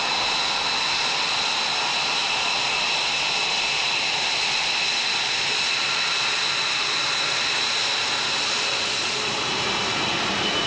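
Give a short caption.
Lockheed Martin F-22 Raptor's twin Pratt & Whitney F119 turbofan engines running at taxi power: a steady jet rush with high-pitched turbine whine.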